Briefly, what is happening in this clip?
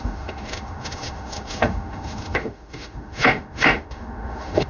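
Kitchen knife chopping onion on a wooden cutting board: a few scattered sharp knocks of the blade on the board.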